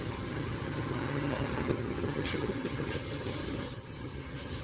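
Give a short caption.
Virginia Railway Express commuter train passing close by at speed. A diesel locomotive's engine drone builds as it nears.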